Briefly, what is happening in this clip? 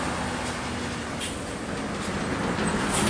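Passing road traffic on a hill road: a large tour coach's diesel engine and tyres as it goes by close and pulls away, with motorcycles alongside.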